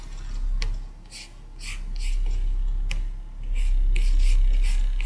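Short scratchy rubbing and rustling noises, with a couple of sharp clicks, over a steady low rumble.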